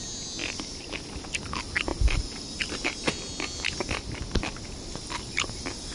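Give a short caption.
Steady high-pitched buzzing of forest insects.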